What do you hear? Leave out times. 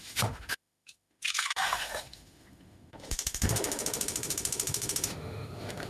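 Chef's knife chopping green onions on a wooden cutting board.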